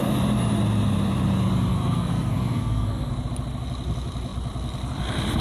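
Toyota Land Cruiser 100's engine running under load while towing a heavy fire truck. Its low drone eases off over the first few seconds and runs quieter, and there is a single sharp click near the end.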